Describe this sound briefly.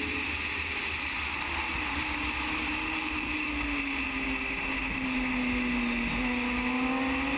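Racing motorcycle's engine heard from onboard at track speed, its pitch sliding up and down several times as the rider works the throttle and gears through corners and straights, over a steady rush of wind noise.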